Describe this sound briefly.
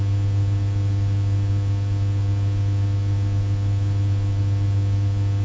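A steady low electrical hum with a hiss over it, unchanging.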